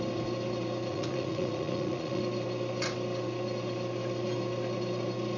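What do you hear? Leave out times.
Manual metal lathe running steadily, an even motor and gear hum, with a couple of light ticks.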